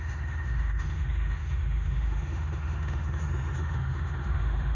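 Diesel engine of a modified Hindustan tractor running steadily at low revs, a deep, even engine sound with no clear change in pace.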